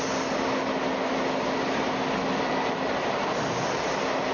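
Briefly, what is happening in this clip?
Factory conveyor lines carrying plastic powder tubs, running with a steady mechanical noise and a low hum.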